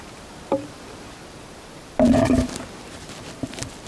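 Wooden poles knocking together as they are handled: a light knock about three-quarters of a second in, then a louder ringing wooden clatter a little after two seconds, followed by a few light taps.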